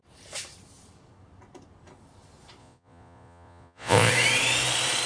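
Electric miter saw switched on about four seconds in, its motor whine rising in pitch as the blade spins up and then running steady as it cuts a wooden board. Before that only a few faint clicks.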